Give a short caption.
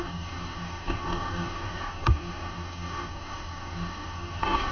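Scraping and scratching from the pole-mounted camera being handled in flight.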